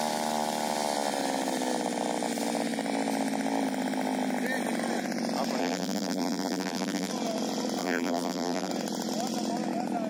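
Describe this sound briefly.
Small petrol engine of a mini weeder (garden power tiller) running steadily while its tines churn loose soil.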